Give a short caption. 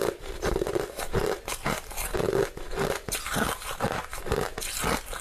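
Teeth biting and crunching hard frozen purple ice bars, picked up close on a clip-on microphone.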